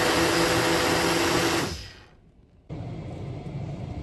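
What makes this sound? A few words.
blender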